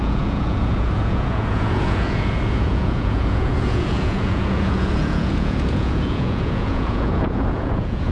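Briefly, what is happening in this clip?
Motorcycle riding at a steady cruising speed: engine and road noise with wind rushing over the microphone, with no change in loudness.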